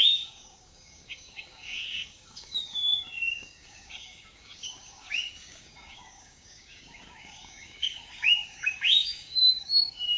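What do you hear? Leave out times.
Several small birds chirping and calling in the trees.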